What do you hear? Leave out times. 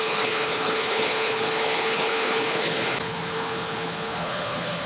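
Hoover Dual Spin Pet carpet cleaner running, its motor loud and steady with a constant whine over a dense rush of suction noise.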